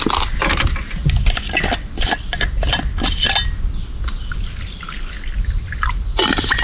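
Water sloshing and dripping at a dog's travel water bottle and bowl: a string of small wet clicks and splashes, about three a second, with a louder cluster near the end.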